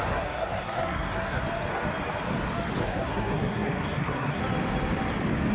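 Outdoor hilltop ambience: a steady low rumble of distant town traffic with faint voices nearby and a faint steady tone held throughout.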